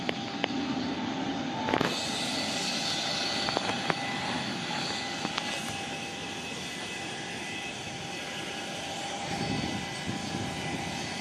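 Jet aircraft engines running across an airport apron: a steady rumble with a constant high whine, the hiss growing fuller about one and a half seconds in and a louder low swell about nine seconds in.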